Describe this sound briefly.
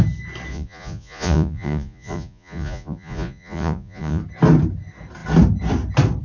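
Mini-scale RC crawler working over an indoor course.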